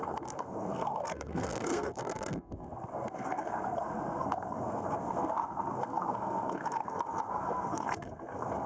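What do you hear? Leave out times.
River water rushing and splashing around a camera held at the surface of a fast current, with a few short knocks from handling.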